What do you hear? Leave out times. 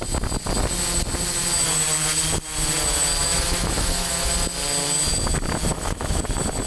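Electric motors and propellers of a radio-controlled aircraft running in flight, with a steady low rumble.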